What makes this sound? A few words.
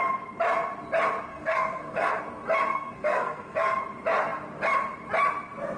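dog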